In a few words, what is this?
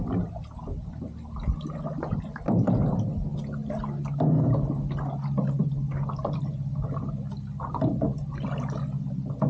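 water splash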